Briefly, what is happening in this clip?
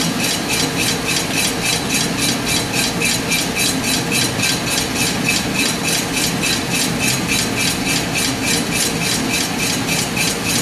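Homemade tin-can Stirling engine running steadily, with a rhythmic rubbing swish on every stroke: the steel wool in the displacer rubbing inside its cylinder.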